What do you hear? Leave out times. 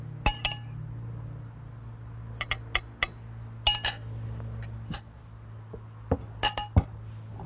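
A metal spoon clinking against ceramic bowls and dishes.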